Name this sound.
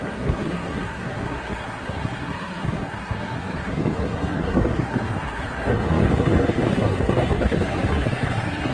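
vehicle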